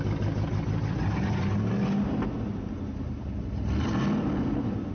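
Factory 440 V8 of a long-parked 1970 Plymouth Superbird running, revved up and let back down twice, about a second in and again near four seconds.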